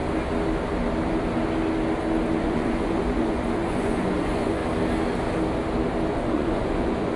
Longshan Temple Station, Taipei - Air-conditioning noise
Air-conditioning noise, Sony PCM D50 + Soundman OKM II